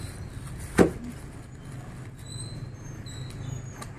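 Plastic bubble-wrap packaging rustling as it is handled and cut open with scissors, with one sharp knock about a second in. Faint high chirps are heard in the later half.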